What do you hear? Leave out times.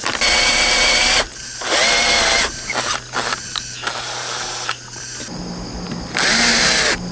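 Cordless drill/driver running in three short bursts, driving screws through a roof fan's plastic mounting flange into the van's roof.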